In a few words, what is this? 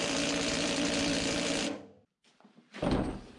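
power tool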